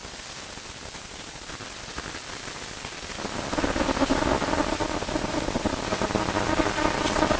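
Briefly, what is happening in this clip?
Steady static hiss.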